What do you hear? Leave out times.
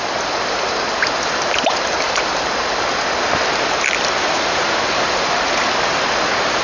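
Trout splashing at the pond surface as they rise to take feed: a few short, separate splashes over a steady outdoor hiss.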